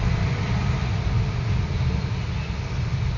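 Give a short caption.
Continuous low rumble of thunder during a thunderstorm, going on without separate claps; the speaker finds such constant rumbling unusual.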